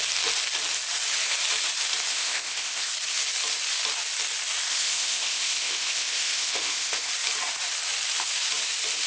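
Diced eggplant, onions and chickpeas sizzling steadily in hot oil on high heat, with a spatula scraping and tapping against the pan as they are stirred.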